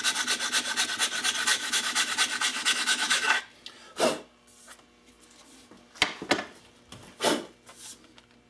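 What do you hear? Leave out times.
A hand file worked rapidly back and forth in a bolt hole in a motorcycle rear fender, enlarging the misaligned hole.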